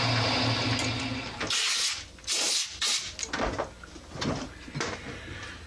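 Old metal lathe running with a steady hum, shut off about one and a half seconds in. Then a run of separate clunks and knocks as the machine is handled.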